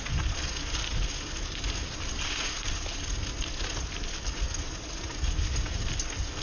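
Mountain bike rolling along a dirt and gravel trail: tyres crunching with small crackles and clicks from grit and the bike, over a low rumble.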